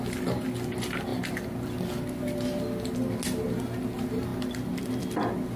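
A small dog eating dried pollock pieces from a ceramic bowl: soft chewing and small clicks, with a sharp click against the bowl about three seconds in and another about five seconds in, over a steady low hum.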